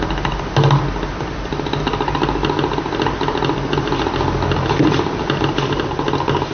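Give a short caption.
Homemade three-piston drink-can Stirling engine running as a generator, its pistons making a fast, steady clicking rattle.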